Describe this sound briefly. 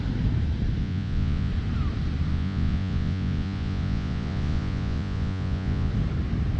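Wind buffeting the microphone, a steady rumble over the even hiss of surf on the beach.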